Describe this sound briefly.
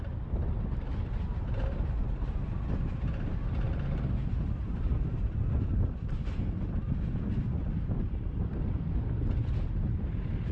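Vehicle driving through city streets, with a steady low rumble of road and engine noise and wind buffeting the microphone.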